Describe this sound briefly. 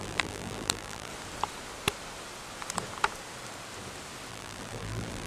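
Steady rain falling.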